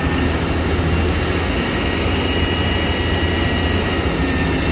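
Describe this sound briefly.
Steady, loud machinery drone of a ship and port equipment, with a low hum underneath.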